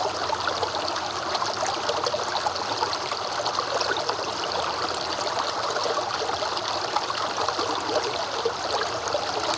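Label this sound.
running water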